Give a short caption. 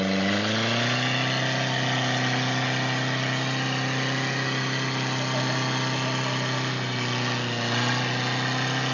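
Engine of a homemade farm truck revving hard and held high as it tries to drive out of deep mud with rear-wheel drive only.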